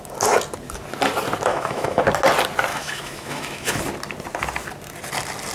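Cardboard box being handled and opened, with rustling of the packaging: scattered light knocks and rustles, a few sharper ones in the first half, then softer handling.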